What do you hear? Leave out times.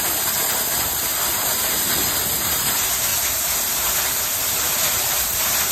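Steady rushing air and machine noise, typical of air-duct cleaning equipment running, with a steady hum.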